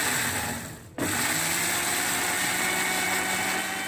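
Panasonic multi-purpose food processor grinding red chillies: the motor runs loudly, cuts out for a moment about half a second in, then starts again and runs on with a steady hum.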